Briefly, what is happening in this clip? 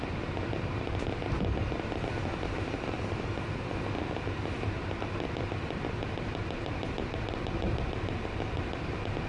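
Passenger train running along the track with a steady low rumble.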